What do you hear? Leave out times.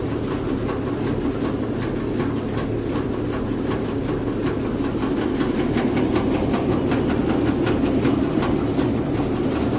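Tractor-driven Star 'Tokri model' wheat thresher running steadily while wheat sheaves are fed in: a loud, dense churning rumble over the steady hum of the Mahindra tractor's engine.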